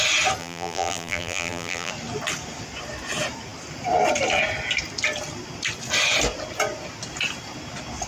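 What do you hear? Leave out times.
Eating by hand from a steel pot of watery rice: irregular light clicks and taps of fingers against the steel and wet squelching as the rice is mixed and scooped, with short chewing and slurping sounds.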